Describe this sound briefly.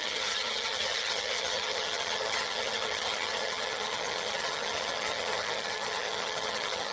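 Personal bullet-style blender running steadily, its motor crushing ice and blending fruit with water into a smoothie.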